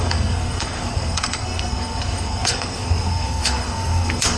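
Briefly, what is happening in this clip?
Irregular sharp clicks and taps, a dozen or so spread unevenly.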